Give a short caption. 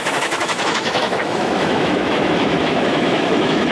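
Rebuilt Bulleid Pacific three-cylinder steam locomotive passing under power.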